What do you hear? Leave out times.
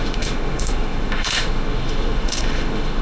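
A series of small, sharp metallic clicks and taps from handling an opened iPhone 6 Plus and its board connectors with tools.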